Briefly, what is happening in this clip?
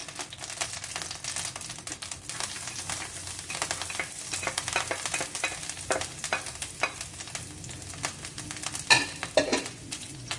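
Oil sizzling in a frying pan.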